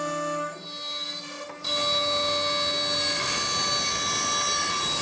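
CNC router spindle running at a steady whining pitch while its bit cuts through wood, with a rasping cutting noise. The sound steps up much louder about one and a half seconds in.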